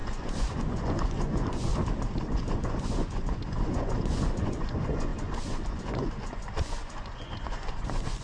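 Running footsteps of a sprinting orienteer on pavement, a quick steady beat of footfalls close to three a second, over a low rumble of wind on the head-mounted microphone.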